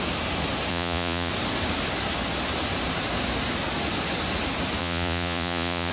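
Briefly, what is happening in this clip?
Tall waterfall pouring down a rock face into a pool: a loud, steady rushing of falling and splashing water.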